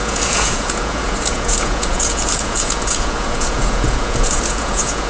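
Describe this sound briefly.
Pen writing figures on a sheet of paper on a board: faint, irregular scratching strokes.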